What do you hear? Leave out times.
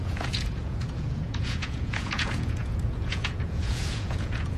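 Light rustles and clicks of things being handled at a wooden counter, several short separate strokes over a low steady hum.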